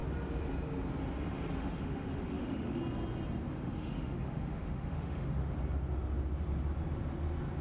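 Busy city road traffic: buses and cars passing close by, a steady rumble of engines and tyres, a little heavier about five and a half seconds in.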